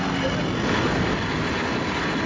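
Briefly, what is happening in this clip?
Moped engine running steadily under way on a rough dirt track, buried in heavy wind noise on the microphone.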